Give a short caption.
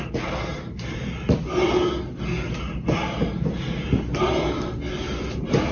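A man breathing hard and gasping from exertion during a set of lunges, with scattered short knocks and thumps throughout.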